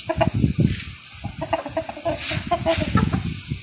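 Chickens clucking, a quick run of short repeated clucks with a brief pause just after a second in.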